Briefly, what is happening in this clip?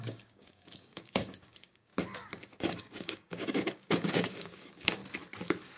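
A cardboard shipping box being opened by hand: irregular scraping, tearing and crackling as a tool slits the packing tape and the cardboard flaps are pulled apart, with sharp clicks in between.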